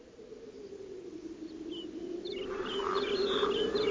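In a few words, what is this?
sound design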